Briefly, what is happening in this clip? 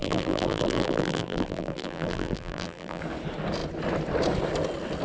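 Mountain bike riding over rough, rocky singletrack: a constant rush of tyres on dirt and rock with many sharp rattles and knocks from the bike shaking over the stones.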